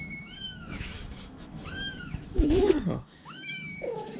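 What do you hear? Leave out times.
Young kittens mewing over and over.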